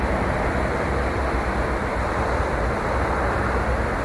Sloneczne lake, Szczecin, Poland
Sloneczne lake in the night.